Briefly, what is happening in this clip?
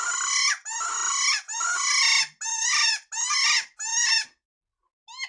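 Dog Soldier Legend 4HB hand predator call blown as a high-pitched bird distress sound: a fast run of loud, raspy squeals.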